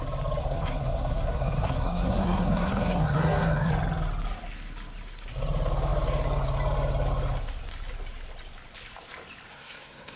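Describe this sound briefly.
Two African forest elephant females exchanging greeting rumbles.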